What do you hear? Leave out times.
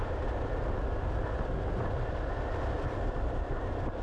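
Motorcycle riding at a steady speed: engine hum under a constant heavy rumble of wind and road noise, with no letting up.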